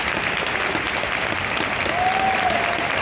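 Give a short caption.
Spectators clapping steadily.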